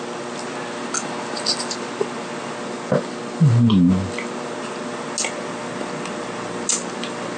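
Close-miked eating: scattered wet mouth clicks and smacks, with a brief low hum about three and a half seconds in.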